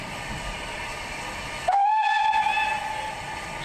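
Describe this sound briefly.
A Stanier 8F 2-8-0 steam locomotive rolls past hauling a rake of goods wagons, and the rumble and clatter of the wagons over the rails slowly fades away.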